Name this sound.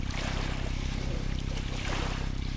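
water lapping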